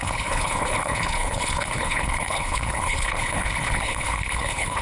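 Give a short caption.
Off-road vehicle driving along a sandy dirt trail: its engine and drivetrain run steadily under a rush of wind and road noise. Scattered sharp knocks come from bumps in the trail.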